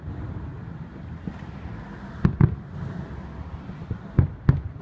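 Aerial fireworks shells bursting: a bang at the start, then a pair of sharp bangs about halfway and another pair near the end, each followed by a short echoing rumble.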